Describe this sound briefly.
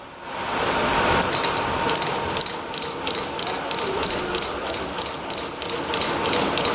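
Automated assembly machinery running, with rapid mechanical clicking and a faint steady whine. It breaks off briefly several times and starts again.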